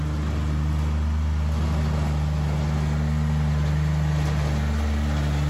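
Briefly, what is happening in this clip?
Engine of a Watanabe tracked mini dumper running loudly and steadily close up as the machine drives along, its note stepping down and back up several times.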